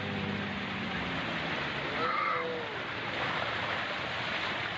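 Floodwater rushing and splashing against a lorry as it ploughs through deep water, heard from inside the cab, with the engine's low hum fading out after about the first second.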